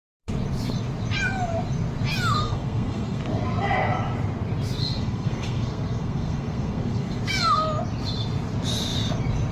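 Young kitten meowing repeatedly: about five short, high meows, each falling in pitch, spread through the clip over a steady low background hum.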